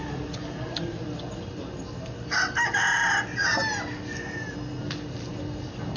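A rooster crows once, about two and a half seconds in, the call lasting a little over a second.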